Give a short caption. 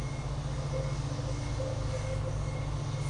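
Steady low hum, like a fan or ventilation running.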